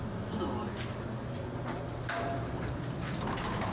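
Otis traction elevator arriving at the floor and its car doors sliding open, over a steady low hum from the elevator, with one sharp clunk a little over two seconds in.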